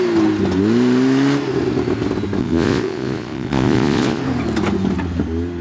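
Off-road trial truck's engine revving up and down repeatedly as the truck crawls over rocks, its pitch rising and dipping several times, with a few sharp knocks.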